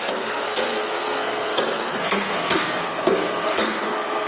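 A hand hammer striking the metal roller and spindle parts of a wood saw machine: about eight sharp blows at an uneven pace, with a steady high hiss underneath.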